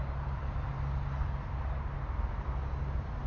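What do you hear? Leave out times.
Steady low rumble of outdoor background noise, with a hiss above it.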